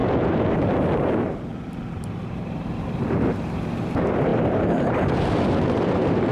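Wind buffeting a camera microphone high up under a parasail: a rough, steady rush that eases for a couple of seconds about a second in, then comes back.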